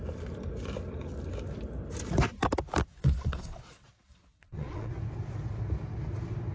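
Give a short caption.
A metal fork scrapes and clicks against a plastic food container while salad is eaten inside a car cabin, over a steady low rumble.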